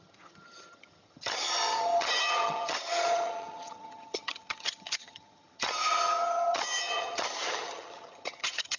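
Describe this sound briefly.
Glock 19 9mm pistol fired in quick strings of shots, each shot answered by steel targets ringing as they are hit.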